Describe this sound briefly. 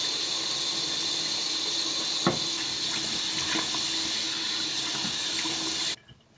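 Bathroom sink tap running steadily while someone washes her face, with a few small splashes.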